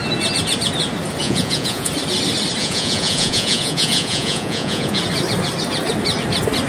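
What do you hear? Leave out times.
Rose-ringed parakeet chattering in scattered bursts of quick, high chirps.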